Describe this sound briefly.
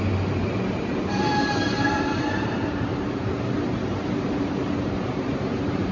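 E235 series 1000 electric train standing at an underground platform, its on-board equipment humming steadily.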